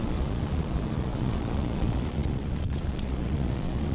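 Surf breaking and washing up the beach, with wind buffeting the microphone in a steady rushing noise. A few faint ticks about three seconds in.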